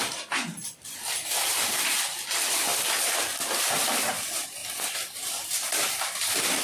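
Metallic foil gift wrap crinkling and rustling as hands pull at it to open a present, with two louder crackles about two-thirds of the way through.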